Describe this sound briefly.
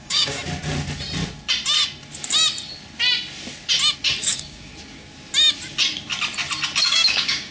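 Zebra finches calling.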